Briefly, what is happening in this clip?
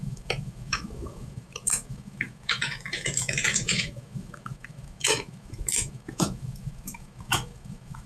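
Handling trading card packs.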